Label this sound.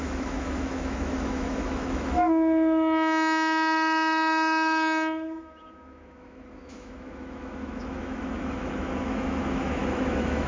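freight train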